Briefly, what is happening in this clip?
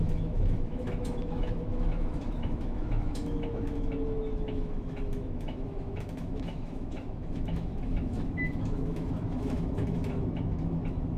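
Zhongtong LCK6113SHEVG hybrid bus heard from inside while underway: a steady drivetrain hum with a whine that glides down and up as the speed changes, and frequent rattles and knocks from the body and fittings.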